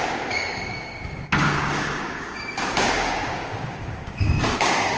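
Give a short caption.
Squash rally.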